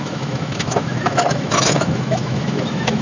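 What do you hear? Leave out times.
Irregular light metallic clicks and clinks of hand tools and parts being handled while a small piston air compressor is taken apart.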